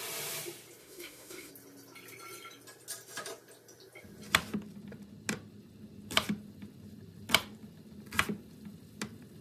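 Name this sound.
knife chopping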